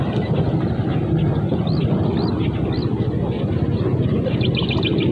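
Steady wind rumble on the microphone, with three short high bird chirps about two to three seconds in and a quick twittering trill near the end.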